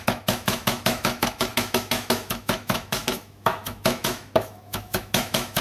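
Cleaver chopping fresh parsley on a plastic cutting board: a rapid, even run of knocks, about five or six a second, with a brief pause a little past halfway.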